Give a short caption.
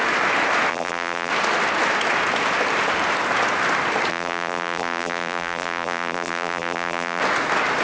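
Large concert audience applauding steadily and at length in a cathedral, right after a choral piece ends.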